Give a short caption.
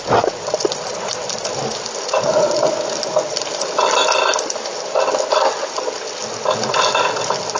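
Underwater ambience heard through a camera housing.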